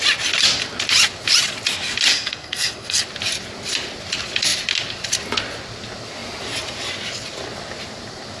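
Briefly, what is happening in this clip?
Telescopic tenkara rod being collapsed, its sections sliding and clicking into one another.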